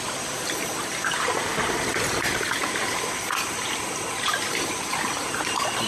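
Creek water splashing and trickling as men wade waist-deep and handle a fishing net, with a few sharper splashes around the middle.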